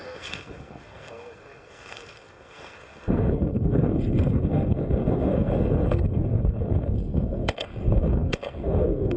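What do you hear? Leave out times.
Wind buffeting and dry grass rustling on a head-mounted camera as the hunter walks in on the dog's point.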